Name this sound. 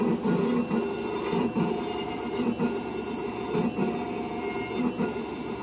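dental milling machine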